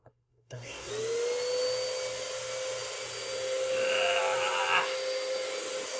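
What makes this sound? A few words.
vacuum cleaner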